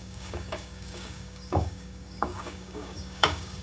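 Wooden spatula stirring and pressing a thick banana-semolina halwa mass in a nonstick frying pan, giving several soft knocks and scrapes against the pan. The strongest strokes come about two seconds in and again near the end. The mixture has cooked down into one thick lump that gathers together as it is turned.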